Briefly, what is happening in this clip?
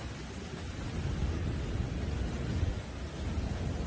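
Heavy surf.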